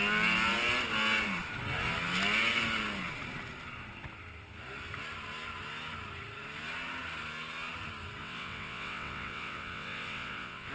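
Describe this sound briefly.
Snowmobile engine heard from on board, its pitch rising and falling again and again as the throttle is worked through deep snow.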